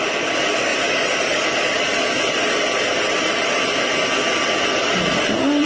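Heat embossing tool blowing a steady hiss of hot air over stamped sentiments, melting the embossing powder. A short hummed voice sound rises near the end.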